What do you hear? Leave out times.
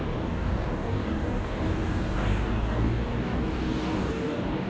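Busy city-street traffic.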